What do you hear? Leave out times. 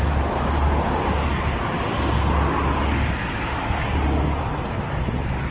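City street traffic going by.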